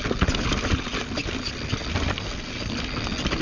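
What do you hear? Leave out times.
Mountain bike riding over a rough dirt singletrack: steady tyre noise on dirt and roots, with frequent rattles and knocks from the bike over the bumps.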